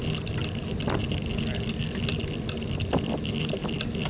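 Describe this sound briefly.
Wind rushing over an action camera's microphone on a road bike riding in a pack, with steady tyre and road noise and scattered sharp clicks.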